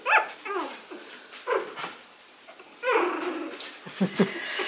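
Three-week-old puppies whimpering and squeaking in a string of short, high, wavering calls, with a longer one about three seconds in.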